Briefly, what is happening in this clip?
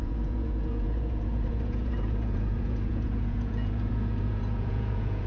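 Steyr 8130 tractor's turbocharged 5.2-litre six-cylinder diesel engine idling steadily.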